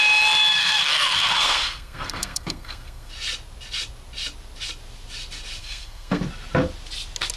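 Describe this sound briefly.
Belt sander running on a poplar and alder cutting board.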